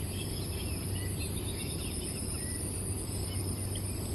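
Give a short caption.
Outdoor insect chorus: a steady high buzzing with a fast even pulse.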